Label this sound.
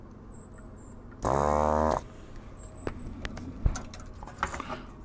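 desoldering pump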